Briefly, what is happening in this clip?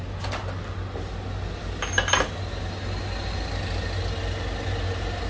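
Daelim Couple 50cc scooter engine running at idle.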